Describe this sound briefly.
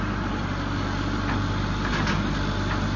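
Diesel engine of a heavy rail-recovery crane running steadily as it lifts a derailed tank car, with a few sharp knocks at intervals.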